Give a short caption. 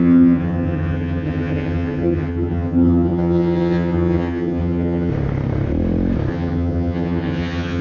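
Dirt bike engine heard from the rider's helmet camera, its revs rising and falling repeatedly as the throttle is opened and rolled off through the sand.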